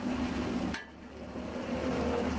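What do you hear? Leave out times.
Bacon slices sizzling on a hot flat-top griddle.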